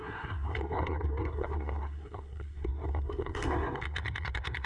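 Paintball marker firing a rapid string of shots, about ten a second for about a second and a half near the end, over a steady low rumble.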